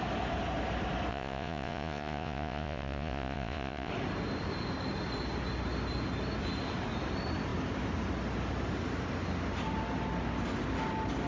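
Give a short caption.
MTR Ma On Shan Line C-Train electric train at a station platform.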